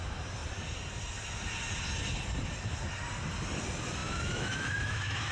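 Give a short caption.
Boeing 737 business jet's twin jet engines rumbling and whining as the aircraft rolls along the runway.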